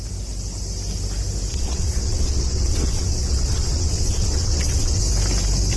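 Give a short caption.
Loud, steady chorus of cicadas buzzing in the trees.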